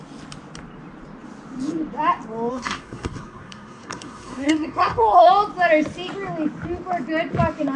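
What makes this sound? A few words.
speech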